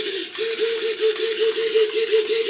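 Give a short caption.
Small RC servo whirring in short buzzes as it swings the boat's rudder from side to side under radio control, a check that the servo works.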